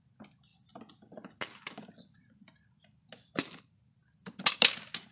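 Air rifles firing on a benchrest line: a sharp crack about three seconds in, then a louder cluster of cracks just after five seconds, with fainter clicks and knocks before them.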